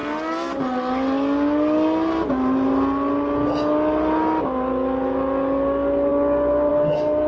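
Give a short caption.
Drag-race supercars launching from a standing start at full throttle.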